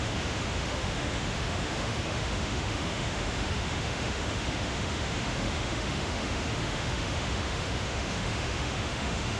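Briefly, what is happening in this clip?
River water pouring over a low concrete weir and churning in the whitewater below: a steady, unbroken rush.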